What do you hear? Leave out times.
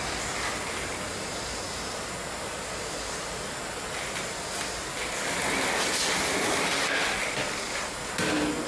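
Propane torch burning with a steady hiss as it heats a cast iron exhaust manifold, the preheat before welding.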